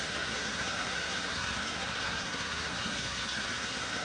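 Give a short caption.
Engine of a 7¼-inch gauge BR Class 03 outline ride-on locomotive running steadily as it travels along the track, with a steady high tone over the engine note.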